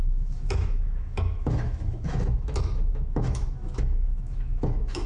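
Screwdriver prying at the metal band clamp on the rubber boot of a Honda S2000 CV axle held in a bench vise: about eight irregular sharp metallic clicks and clanks, over a low rumble.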